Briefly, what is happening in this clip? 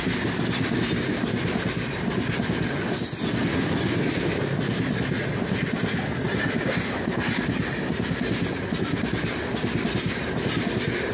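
Heavy freight train of open-top gondola wagons rolling past close by: a steady loud rumble of steel wheels on rails with a running clickety-clack of wheelsets over the rail joints.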